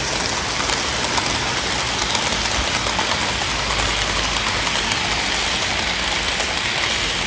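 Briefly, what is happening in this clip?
HO scale model piggyback freight train rolling past, its many small wheels giving a steady rattling clatter on the sectional track, with fine rapid clicks over the rail joints.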